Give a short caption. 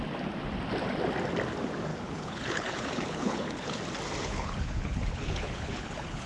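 Wind on the microphone over small waves lapping against a rocky shore, a steady rushing noise with no distinct events.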